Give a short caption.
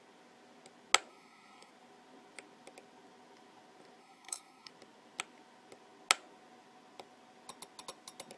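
Scattered sharp metallic clicks and taps as a screwdriver tip and fingers work at the spindle and head arm of an opened 2.5-inch laptop hard drive, over a faint steady hum. The drive is being checked for a spindle that won't turn, which he judges to be a stuck, bad bearing.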